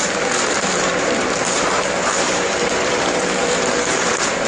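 Scissors snipping through a plastic mailer bag, with the plastic crinkling; a few short clicks, the sharpest a little before the end.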